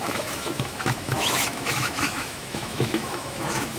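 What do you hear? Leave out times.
Rubber inner tube being pulled and pressed into a tyre by hand, rubbing and scraping against the tyre.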